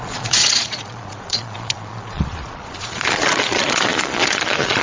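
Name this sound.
wood chips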